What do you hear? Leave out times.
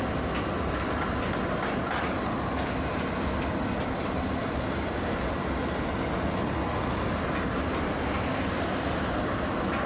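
Steady rumbling outdoor noise of an urban site with a few faint clanks now and then.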